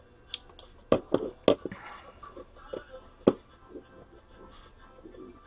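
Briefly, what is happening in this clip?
A few scattered sharp clicks and light taps from a computer mouse and keyboard while a list is copied into an online randomizer.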